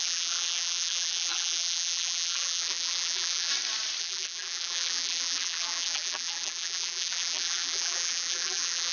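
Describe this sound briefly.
Thin slices of beef and pork belly sizzling on the non-stick domed grill plate of an electric tabletop Thai grill and hot pot (mu kratha), cooking without added fat.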